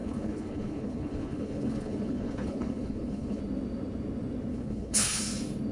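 Class 842 diesel railcar running with a steady drone heard from the driver's cab, then about five seconds in a short, loud hiss of compressed air from the air brakes as it draws into a station platform.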